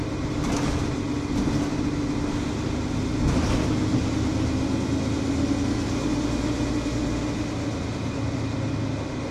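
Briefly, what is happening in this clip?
Mercedes-Benz Citaro Euro 5 bus's OM 457 hLA horizontal straight-six diesel running under way.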